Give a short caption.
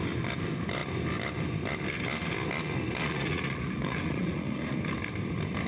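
Engines of a pack of race quads idling and blipping together, the nearest being a Suzuki LT-R450's 450cc single-cylinder four-stroke.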